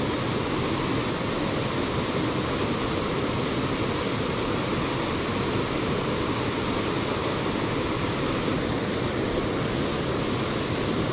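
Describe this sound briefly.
Mountain creek water rushing, a steady even noise that does not change.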